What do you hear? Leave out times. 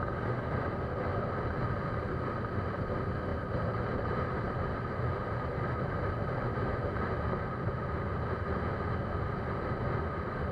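A steady mechanical drone with a few constant tones in it, unchanging throughout.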